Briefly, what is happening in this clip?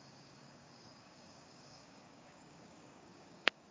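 Steady high-pitched chorus of insects chirping, pulsing slightly.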